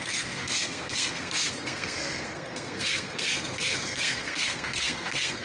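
Handheld water sprayer squirting at the birds in quick repeated spritzes: short hissing bursts, about two or three a second, with a brief lull in the middle.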